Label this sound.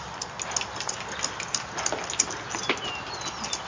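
horse hooves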